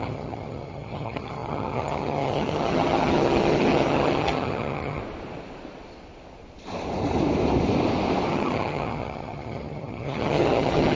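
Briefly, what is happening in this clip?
Sea surf breaking and washing up a sandy beach.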